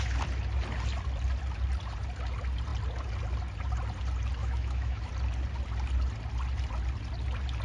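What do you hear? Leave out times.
Wind rumbling steadily on the microphone over a light trickle of spring water running among stones and gravel.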